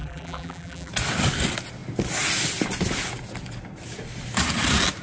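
A utility knife slitting packing tape on a cardboard box: about four short scraping strokes with quiet gaps between them.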